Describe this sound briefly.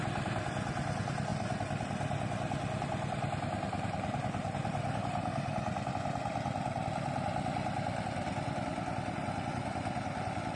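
Small engine of a mini power tiller running steadily as it tills wet paddy mud.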